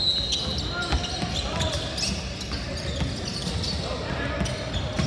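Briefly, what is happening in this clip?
Live basketball in a gym: a ball bouncing on the hardwood floor, sneakers squeaking and players' and onlookers' voices echoing in the hall.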